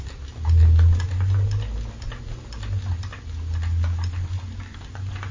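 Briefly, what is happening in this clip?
Ashford Country Spinner 2 spinning wheel being treadled while spinning yarn: a low rumble from the wheel and treadle that swells and eases, with light clicking.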